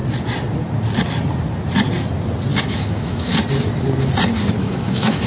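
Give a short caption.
Chef's knife chopping dill on a wooden cutting board.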